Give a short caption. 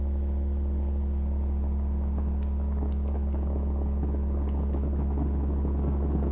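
Cabin drone of a Bombardier Dash 8-300 turboprop: a steady low propeller hum from its Pratt & Whitney PW123 engines and four-bladed propellers, with light clicks and rattles here and there.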